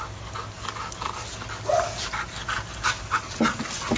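A dog panting quickly in short, even breaths, about three to four a second, with a sharp knock near the end that is the loudest sound.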